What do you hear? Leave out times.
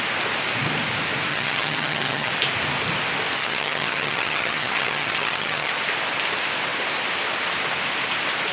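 Steady rain falling and pattering on surfaces.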